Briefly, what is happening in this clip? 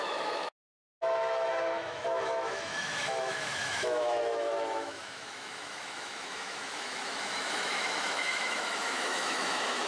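A freight train carrying highway trailers on flatcars rolls past, its wheels rumbling and clattering over the rails.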